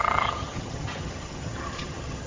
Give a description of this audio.
Bird andTraffic Sound, Zoom H2n MS+XY